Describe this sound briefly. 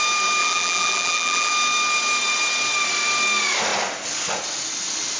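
A handheld power drill running down the engine-mount bracket bolts on a Yamaha Banshee frame. It starts with a steady high whine.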